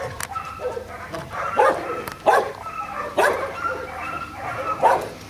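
Puppies yipping and giving short barks as they play-fight, about five sharp high calls spread across a few seconds.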